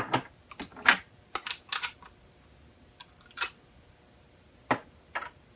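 Short, irregular clicks and clinks of brass .308 rifle cases being handled at a plastic loading block and primed in a Lee Auto-Prime hand priming tool.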